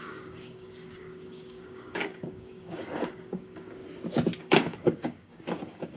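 Hard plastic clicks and knocks as the Polaris RZR XP4 Sport's dash trim pieces are handled and tugged at by hand. A few come about one and a half seconds in, then a quick run of them in the second half. A faint steady hum lies underneath and stops about halfway through.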